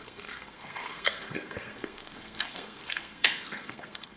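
Close-up chewing and biting of sauced buffalo chicken wings: wet mouth clicks and smacks, with a sharper click about three and a half seconds in. There is little crunch, as the wings are not super crispy after being sauced and put back in the oven.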